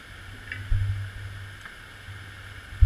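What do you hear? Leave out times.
Muffled underwater sound picked up by a GoPro in its waterproof housing: a steady hiss with dull low thumps.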